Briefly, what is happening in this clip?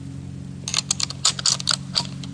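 Sharp metallic clicks and clacks of a Mosin-Nagant 91/30 bolt-action rifle's bolt and action being worked as it is readied to fire, coming irregularly in small groups.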